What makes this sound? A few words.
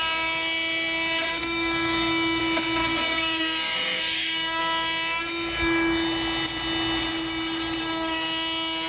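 oscillating tool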